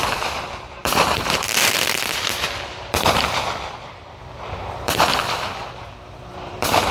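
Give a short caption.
Aerial fireworks going off.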